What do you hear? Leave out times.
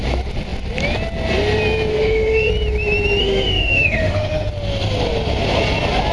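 A loud, steady rush of engine, water and spray from a speedboat in whitewater under a waterfall.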